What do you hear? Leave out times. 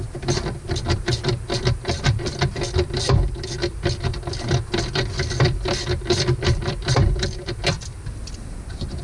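Socket ratchet clicking as it backs off the stiff nylon nuts on the back of a boat speedometer gauge.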